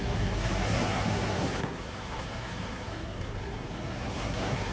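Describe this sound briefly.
Motorboat running at speed: loud rushing and splashing of the bow wave and spray against the hull over a steady engine hum.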